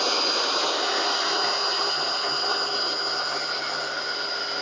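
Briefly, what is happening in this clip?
Hercules 10-inch compact job site table saw switching on suddenly and running steadily, its motor whine wavering in pitch as a pressure-treated 2x4 is fed through the blade in a lengthwise rip cut.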